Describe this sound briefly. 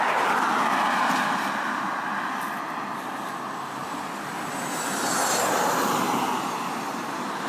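Road traffic on a 40 mph dual carriageway: cars and vans drive past one after another, each pass swelling and fading, about six in all. There is a single sharp click late on.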